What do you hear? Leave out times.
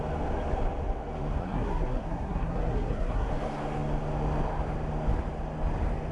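Yamaha Tracer 9 GT's 890 cc inline three-cylinder engine running at road speed, heard from the rider's helmet camera with steady wind rush. Its pitch steps and glides a few times as the throttle and gears change.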